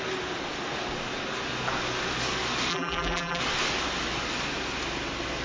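Toyota Land Cruiser 100 Series engine running steadily with a low hum as the SUV is driven into a garage.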